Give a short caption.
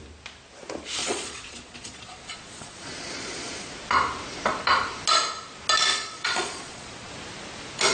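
Irregular sharp metallic clinks and knocks, some in quick pairs, as the stainless steel tube of a lathe spindle is handled and adjusted in its pillow-block bearings, with a metal square set against it for alignment.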